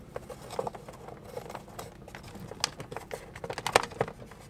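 Electrical cables being pushed through a drilled hole and channel in a wooden wall panel: irregular rustling and scraping of the wires against the panel, with sharp clicks about three seconds in and again a second later.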